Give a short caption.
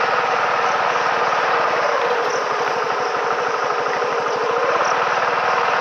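TVS XL 100 moped's small single-cylinder four-stroke engine running along a dirt track.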